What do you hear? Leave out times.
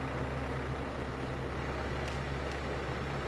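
Truck-mounted crane's engine running steadily while the boom hoists a cut section of eucalyptus tree.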